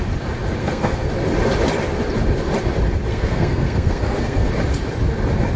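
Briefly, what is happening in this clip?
12164 Chennai–LTT Superfast Express running through the station without stopping: a loud, steady rumble from the passing train, with rapid clicks as its wheels cross the rail joints.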